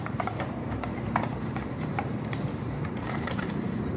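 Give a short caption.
Scattered faint clicks and small knocks of a Philips hand mixer's plastic housing being handled and pried apart at its seam, over a low steady room hum.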